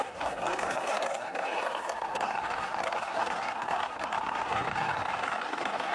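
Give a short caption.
Plastic toy van's wheels rolling and grinding over rough concrete as it is pushed along, a steady rattling scrape.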